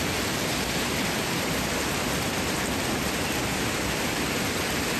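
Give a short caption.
Steady, even rushing of flowing water at a hot-spring pool, with no monkey calls.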